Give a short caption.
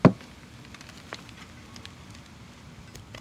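Hands packing bark-and-peat potting mix into a plastic Rootmaker pot.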